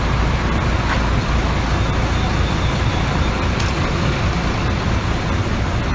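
Steady low rumble of vehicle engines and road traffic, with one brief click about three seconds in.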